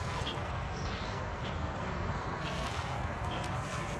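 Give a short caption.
Steady outdoor lakeshore noise of wind and water.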